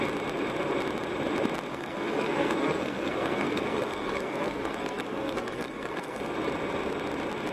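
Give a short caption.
Car driving along a road: steady engine and tyre noise from inside the cabin.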